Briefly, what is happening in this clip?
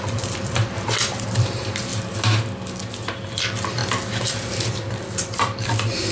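Hands kneading stiff maida dough with oil worked into it in a glass bowl.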